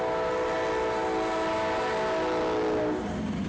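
Amtrak GE P42DC locomotive's air horn sounding one long, loud chord as it passes at close range, cutting off about two and a half seconds in. After that comes the steady rumble and wheel noise of the passenger cars rolling by.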